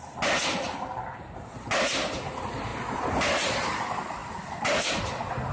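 Diesel pile-driving hammer striking a pile at a steady pace of about one blow every second and a half, four sharp bangs with a ringing tail after each.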